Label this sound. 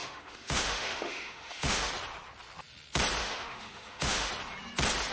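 pistol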